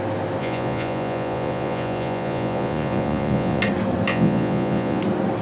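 A handful of light, scattered clicks and taps from a pair of Pau Ferro wood pistol grip panels being handled and turned over in the hands, over a faint steady hum.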